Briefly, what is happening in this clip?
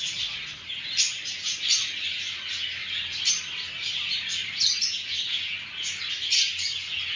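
A flock of Fischer's lovebirds chattering continuously: a dense high twittering broken by frequent short, shrill chirps.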